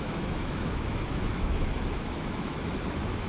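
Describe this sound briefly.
Steady rushing noise of wind buffeting the microphone, mixed with running muddy runoff water.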